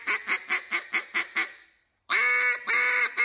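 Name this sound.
duck call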